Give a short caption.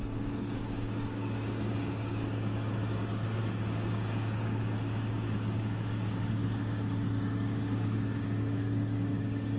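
Caterpillar Challenger tracked tractors' diesel engines running steadily, pulling scraper pans.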